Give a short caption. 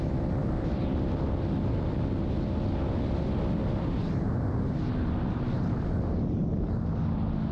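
Kawasaki ER-6n's 649 cc parallel-twin engine in a full-throttle roll-on from 60 to 110.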